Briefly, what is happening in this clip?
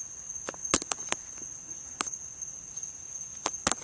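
Crickets trilling in one steady, high-pitched drone, with a scatter of sharp clicks and knocks.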